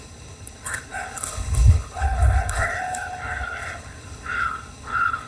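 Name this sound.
chicken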